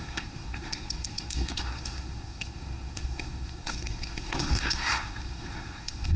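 Paintball markers firing: scattered sharp pops, with a quick string of shots about a second in and two louder cracks a little past the middle, over a steady low rumble.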